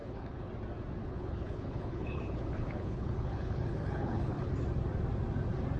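Busy street ambience: a steady low rumble of traffic with faint chatter, slowly growing louder.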